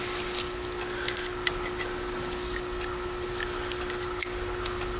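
Light metallic clicks and taps from handling a valve keeper tool and its small steel valve keepers, with one sharper click that rings briefly about four and a half seconds in. A faint steady hum underneath.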